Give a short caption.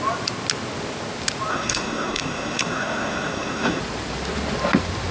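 Sharp, irregular plastic clicks, about eight in all, as orange plastic BB pellets are pressed into a toy pistol's spring-loaded magazine and the magazine is handled.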